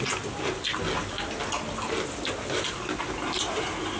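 Two people eating egg biryani by hand: faint, irregular wet smacks and clicks of chewing, with fingers mixing rice on steel plates.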